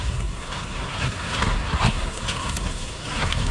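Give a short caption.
Gale-force wind buffeting the tent and rumbling on the microphone, over burgers frying in a pan on a Trangia spirit stove, with several sharp crackles of spitting fat.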